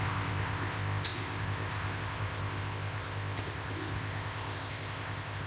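Steady low electrical or machine hum of the workshop background, unchanging throughout, with a few faint light clicks of small metal parts being handled as the kicker pedal pieces are fitted.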